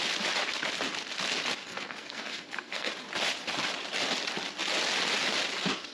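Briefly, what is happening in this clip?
Plastic packaging and a nylon carry bag rustling and crinkling while being handled and unpacked from a box, full of small crackles and clicks.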